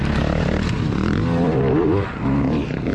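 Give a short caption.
2001 Kawasaki KX250 single-cylinder two-stroke dirt bike engine running under way on a trail. The revs rise and fall with the throttle and dip briefly a few times, along with scattered clatter from the ride.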